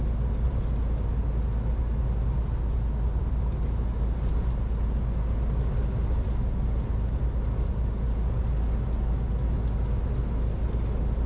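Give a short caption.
MAN TGX 18.510 truck running steadily at motorway speed: a constant low drone from its straight-six diesel engine mixed with tyre and road noise, heard from inside the cab.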